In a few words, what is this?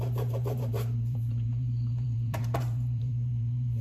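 paintbrush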